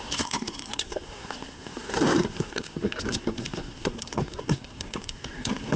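Scattered clicks, knocks and crunches of broken ice and fishing gear being shifted beside a fresh ice hole, with one louder crunch about two seconds in.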